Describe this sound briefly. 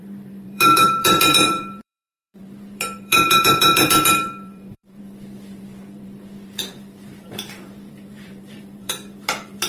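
Metal spoon clinking and scraping against a glass mixing bowl while stirring a filling.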